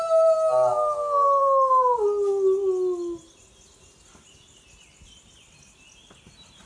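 A woman's imitation wolf howl through cupped hands: one long held note that slides down in pitch and breaks off about three and a half seconds in, followed by near silence. It is a call meant to draw an answer from wild wolves, and by her own account it is pitched like a wolf pup or a young female.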